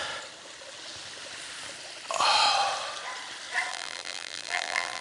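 Several short, pitched barks from a tree-barking bird dog, with a louder burst of noise about halfway through. The dog is barking to mark a capercaillie perched in a tree.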